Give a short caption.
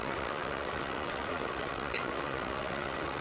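Steady background noise with three short, sharp clicks spread across it.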